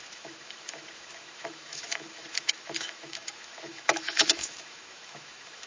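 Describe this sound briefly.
Small scattered clicks and taps of needle-nose pliers and 0.5 mm piano wire being handled and bent into a hairspring spiral.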